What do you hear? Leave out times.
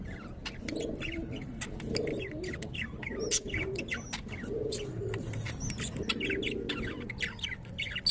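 Cockatiels chattering: many quick, short high chirps and clicks.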